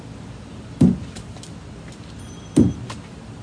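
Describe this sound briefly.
Rubber lacrosse ball smacking during repeated throw-and-catch with a lacrosse stick.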